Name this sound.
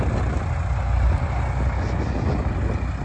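tractor engine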